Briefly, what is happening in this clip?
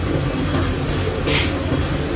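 A few light knocks and clinks of handling against a glass baking dish, over a steady low hum.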